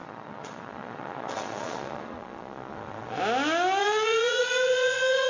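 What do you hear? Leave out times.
Federal Signal Model 2 electromechanical siren sounding its daily noon blast.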